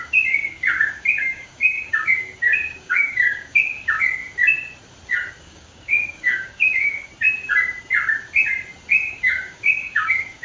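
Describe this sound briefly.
Sooty-headed bulbul (trucukan) singing loud, quick runs of short whistled notes.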